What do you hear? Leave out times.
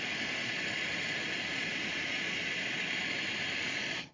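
Handheld gas torch flame burning with a steady hissing noise while heating a copper refrigerant line joint at a brass service valve for soldering.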